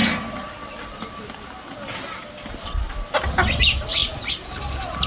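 Hens clucking faintly, with short chirping calls, starting a little under halfway through. Just at the start, the tail of a sharp bang dies away.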